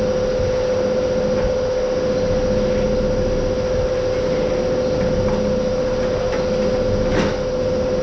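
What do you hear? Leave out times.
Steady mechanical hum with one constant mid-pitched tone, under a few scattered light knocks and clicks of metal being handled.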